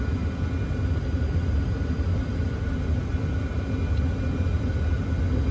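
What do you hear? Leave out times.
Steady cockpit noise of a Fokker 100 airliner in flight: a low rumble of airflow and its two rear-mounted Rolls-Royce Tay turbofans, with a few faint steady high whining tones.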